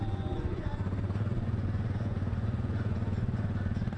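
Suzuki KingQuad ATV's single-cylinder four-stroke engine running at a steady low pitch as the quad bike rides across sand.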